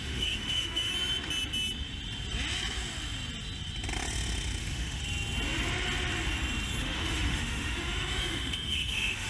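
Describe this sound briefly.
A pack of motorcycles riding together, the Honda CB600F Hornet's inline-four among them, with engines revving up and down again and again.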